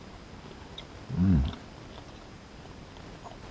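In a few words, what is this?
chewing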